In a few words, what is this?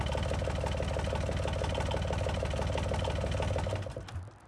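diesel engine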